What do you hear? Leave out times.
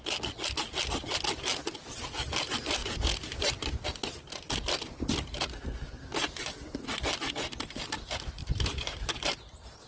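Small hand saw rasping in quick, steady back-and-forth strokes, stopping briefly a few times between runs.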